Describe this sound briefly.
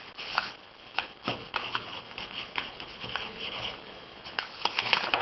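A sheet of paper being handled and folded by hand on a tabletop.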